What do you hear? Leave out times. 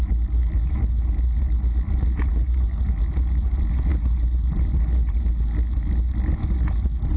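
Steady loud low rumble of wind buffeting and trail vibration on a camera riding along with a mountain bike at speed down a dirt singletrack.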